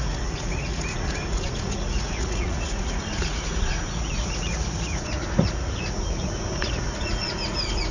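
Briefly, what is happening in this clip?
Birds chirping in short, repeated calls over a steady high background hum.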